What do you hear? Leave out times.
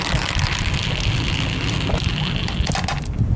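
Small marbles rolling down an orange plastic Hot Wheels track, a steady rolling rattle with many sharp clicks as they knock against the track and each other.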